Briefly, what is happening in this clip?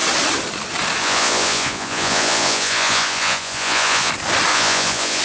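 Skis hissing and scraping over packed snow on a downhill run, mixed with wind buffeting a handheld camcorder's microphone.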